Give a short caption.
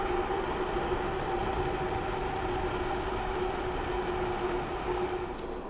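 Steady road noise from a bicycle ridden at speed.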